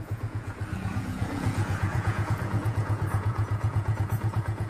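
Yamaha Vixion's liquid-cooled single-cylinder four-stroke engine idling with an even beat, about eight or nine pulses a second, growing slightly louder about a second in. It is running with a newly fitted water pump seal, bearing and impeller shaft.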